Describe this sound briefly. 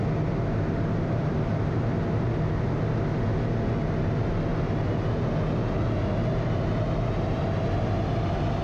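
Volkswagen Passat 2.0 TDI common-rail four-cylinder turbodiesel running hard on a rolling-road dyno, its driven wheels spinning the rollers.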